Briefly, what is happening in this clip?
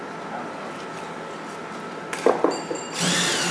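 Cordless drill run in four short bursts against the steel panel of a large cabinet, working its screws, the first burst the longest; a few sharp clicks come just before the last burst.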